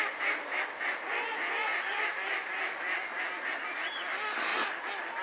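A flock of ducks quacking continuously on a lake, many short calls overlapping into a steady chorus.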